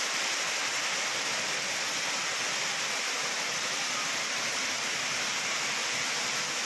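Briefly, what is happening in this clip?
Heavy rain pouring down steadily, a constant hiss of falling water with no letup.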